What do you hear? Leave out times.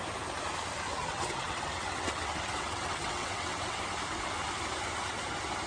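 Steady outdoor background noise: an even hiss with a faint low hum underneath, and no clear splashes.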